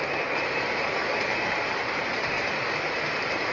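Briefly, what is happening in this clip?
Traditional three-rail O gauge model train of double-stack well cars rolling past on its track: a steady running noise of metal wheels on the rails.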